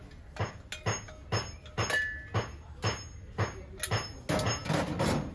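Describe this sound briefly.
Brass kitchenware clinking and clanking as pieces are handled and set down against each other.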